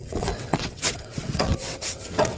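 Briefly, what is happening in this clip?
Metal hand tools and bolts clinking and knocking against a car's steel transmission crossmember: irregular sharp clicks.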